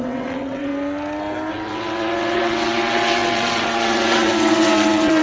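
Engine and propeller of a large radio-controlled scale biplane running steadily overhead in flight, its pitch rising slowly and its sound growing louder toward the end.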